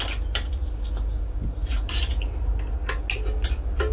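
Scattered light metallic clicks and scrapes as a pry tool works a part loose from a Mazda MX-5 Miata engine block, with one sharper tick about three seconds in.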